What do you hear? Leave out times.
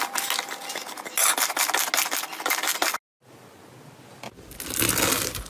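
Hands squeezing, stretching and pressing slime, including crunchy slime packed with small beads, making sticky crackling and popping in a series of short clips.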